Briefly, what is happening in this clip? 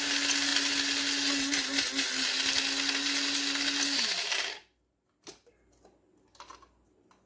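Small electric blade coffee grinder grinding dried Glass Gem corn kernels into cornmeal: a loud motor whine with the kernels rattling inside.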